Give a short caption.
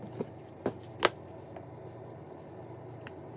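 Scattered clicks and knocks of food and utensils being served onto a plate.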